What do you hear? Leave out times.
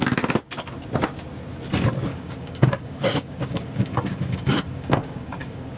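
Plywood drawer box parts and bar clamps being handled on a wooden workbench: a string of knocks, clicks and scrapes as the glued box is set down and the clamp jaws are slid and tightened.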